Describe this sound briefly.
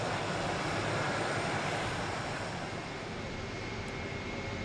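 Airbus A330-300 airliner's jet engines running at taxi power as it taxis past.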